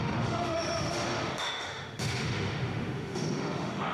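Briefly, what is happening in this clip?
Indoor volleyball rally in a large echoing sports hall: several sharp smacks of hands on the ball and short high squeaks of sneakers on the court floor, over players' and spectators' voices.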